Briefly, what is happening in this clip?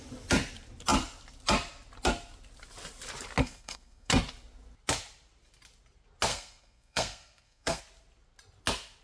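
A blade chopping into bamboo with sharp, hard strokes.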